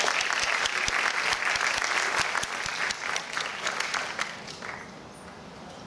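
An auditorium audience applauding at the end of a talk: a burst of many hands clapping that starts at once, holds for about four seconds, then thins out and dies away.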